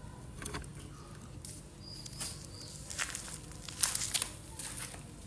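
Scattered soft rustling and crinkling with a few sharp crackles as a heap of fresh red chillies is handled beside plastic bags. The sounds come in irregular clusters, busiest in the middle.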